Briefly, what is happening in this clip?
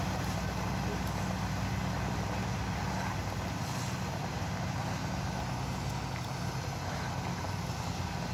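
Diesel engine of a pneumatic-tyred road roller running steadily as it rolls over freshly laid stone chippings, slowly fading as the roller moves away.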